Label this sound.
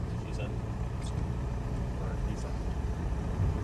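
van engine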